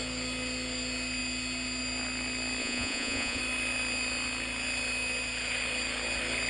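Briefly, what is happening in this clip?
Align T-Rex 600 radio-controlled helicopter hovering and flying low, its motor and rotor blades making a steady whine that swells slightly now and then. It is on a test flight after its vibration problems were repaired.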